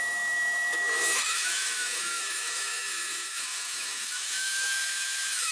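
Table saw running with a steady whine, then ripping a strip from a 15 mm multiplex plywood board from about half a second in until near the end, the blade note dropping and wavering under load. The cut finishes near the end and the saw returns to running free.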